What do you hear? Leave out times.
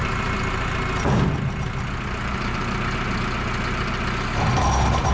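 Tractor diesel engine running under load as its front loader lifts a heavy boom.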